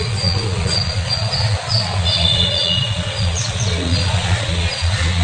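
A bird chirping repeatedly, short high chirps about twice a second, over a low steady rumble.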